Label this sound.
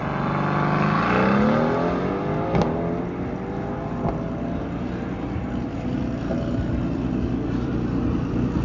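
sports car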